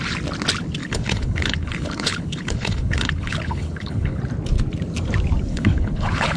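Shallow seawater sloshing and splashing around a person's legs as they wade across a seagrass flat, with scattered sharp ticks and small splashes.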